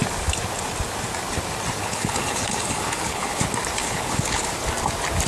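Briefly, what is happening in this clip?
Hoofbeats of a horse walking on a sand dressage arena, heard as irregular dull thuds.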